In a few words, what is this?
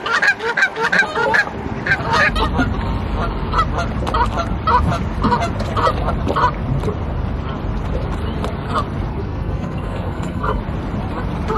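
goose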